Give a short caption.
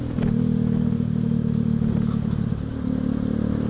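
Suzuki Shogun 125's single-cylinder four-stroke engine running while riding, its pitch rising and dropping in steps several times as the revs change.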